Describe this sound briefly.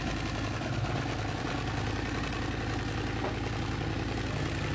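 Harley-Davidson Road Glide's V-twin engine running, with the throttle changing a few times as it is ridden up onto a pickup bed.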